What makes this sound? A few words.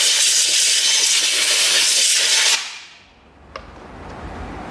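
air blow gun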